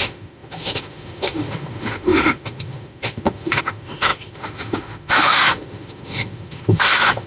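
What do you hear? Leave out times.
Handling noise of a Sony Alpha 58 camera body being picked up and turned over on a wooden desk.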